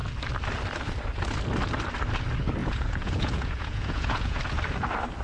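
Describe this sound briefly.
Canyon Strive enduro mountain bike descending a rough trail at speed: a steady rumble of tyres and wind buffeting the action camera's microphone, with a constant clatter of knocks and rattles from the bike over the bumps.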